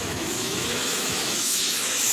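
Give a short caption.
Turbocharged mini puller tractor engine running at full throttle while pulling the weight sled.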